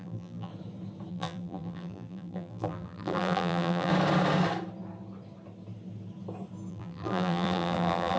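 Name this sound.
sewing machine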